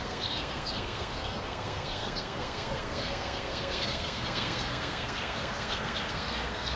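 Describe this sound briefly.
City park lakeside ambience: the steady rush of jet fountains spraying into the lake, with many birds chirping continuously over it and a low rumble of city traffic underneath.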